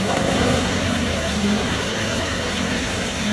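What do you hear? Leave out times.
Off-road vehicle's engine revving hard while it is bogged deep in mud, with black smoke pouring from its vertical exhaust stack.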